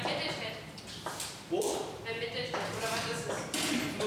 Zechliner Straße, Soldiner Kiez, Wedding, Berlin, Deutschland - Zechliner Straße, Berlin - Following the postman
Mit dem Briefträger unterwegs.
Berlin, Germany, 10 October 2012